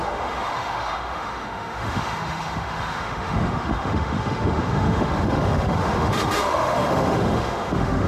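Steady dual-carriageway traffic passing below, tyre and engine noise, as a lorry's engine grows louder coming up to pass underneath. A horn gives short pulsing toots right at the start and again about six seconds in.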